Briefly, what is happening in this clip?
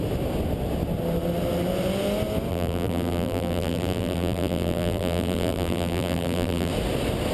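A single-turbo Mazda RX-7's rotary engine running hard at track speed under a loud, steady rush of wind and road noise.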